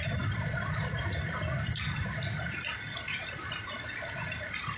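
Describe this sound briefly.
Heavy rain falling, with scattered drips and splashes of water running off a roof edge.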